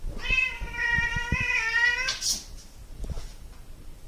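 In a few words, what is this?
cat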